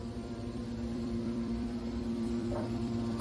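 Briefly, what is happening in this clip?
Hydraulic power unit of a horizontal scrap metal baler, its electric motor and hydraulic pump running with a steady, even hum.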